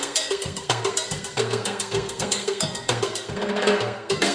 Palacio de Gobierno, Cienfuegos, Cuba - Percussionist practicing in open courtyard upstairs
A fantastic percussionist practicing in the open-air courtyard upstairs in the Palacio de Gobierno.